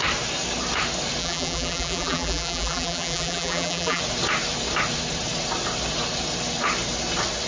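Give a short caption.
Kitchen knife chopping a red onion on a plastic cutting board: sharp, irregular knocks of the blade on the board, coming in short runs. Under them, a steady faint sizzle of food frying in a wok.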